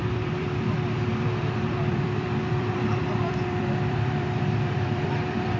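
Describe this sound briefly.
Steady mechanical drone, like an engine or a large fan running, with a constant humming tone over a dense low rumble.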